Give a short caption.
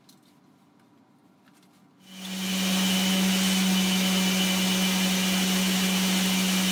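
Metal bar clamps being handled and tightened, giving scattered clinks, rattles and short scrapes.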